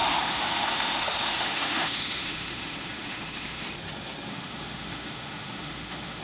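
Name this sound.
food pouring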